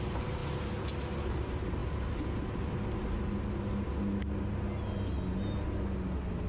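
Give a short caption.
Sherp amphibious ATV's diesel engine running steadily under load, heard from inside the cab, with the noise of the vehicle moving over ice.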